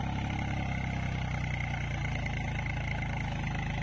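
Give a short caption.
Swaraj 735 FE tractor's three-cylinder diesel engine running steadily under load as the tractor works its cage wheels through deep wet mud. The engine note wavers a few times.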